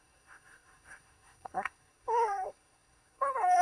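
A baby vocalizing: two short, high-pitched coos, the first about two and a half seconds in and the second near the end, each wavering and falling in pitch.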